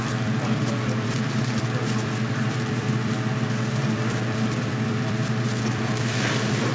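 Light rustling and crinkling of foil deco mesh and ribbon as a wreath is handled and arranged, a little louder near the end, over a steady low hum.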